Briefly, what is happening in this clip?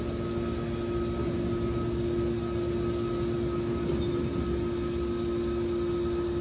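Hydraulic power unit of a heavy scrap metal baler running with a steady hum and whine while its cylinders swing the press lid shut.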